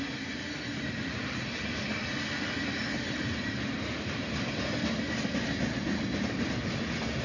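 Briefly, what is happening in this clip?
Freight train of loaded flatcars rolling past close by: a steady, continuous rumble and rattle of steel wheels on the rails, with a faint thin high whine riding over it.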